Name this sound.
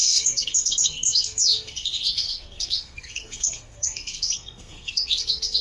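songbird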